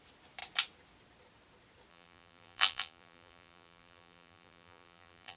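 Light, sharp clicks of a spatula against a plastic beaker and its container as sodium hydroxide is spooned onto a weighing balance: a double click about half a second in, a louder double click near three seconds, and a faint single click near the end.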